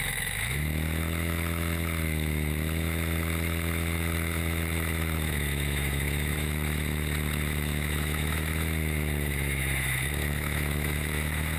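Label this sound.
kart engine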